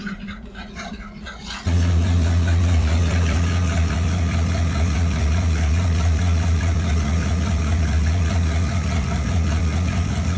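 Classic Pontiac Firebird's engine idling steadily, louder from about one and a half seconds in, then cutting off abruptly near the end. No tapping is heard: the tapping, which the owner put down to a bad lifter or a failing rod, has gone after an MOA oil additive was added.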